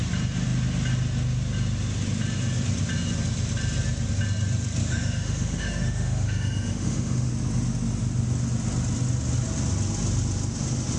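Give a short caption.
BNSF GE ES44DC diesel locomotive powering a long double-stack intermodal train out of the station, its engine running under load.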